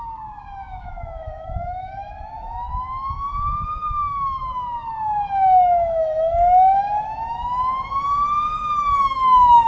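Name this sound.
siren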